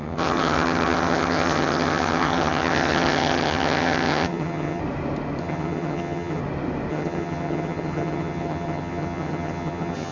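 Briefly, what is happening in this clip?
Mercedes-Benz G-Class SUV on the move: a steady low engine hum.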